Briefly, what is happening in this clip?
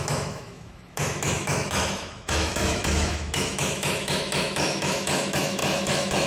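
A small hammer tapping a thin nail into the edge of a plywood panel.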